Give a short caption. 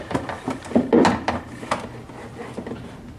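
Scattered light clicks and taps of hand tools and plastic water line being handled against a refrigerator's plastic liner.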